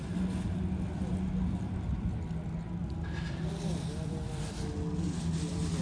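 Steady low mechanical hum, like a running engine, with faint voices of people talking in the background about halfway through.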